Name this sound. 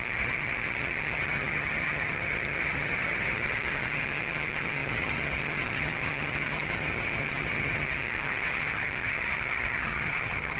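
go-kart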